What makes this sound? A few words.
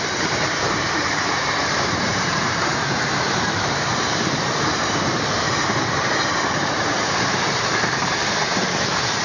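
freight train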